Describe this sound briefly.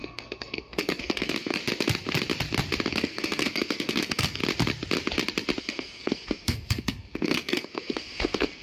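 Fireworks display overhead.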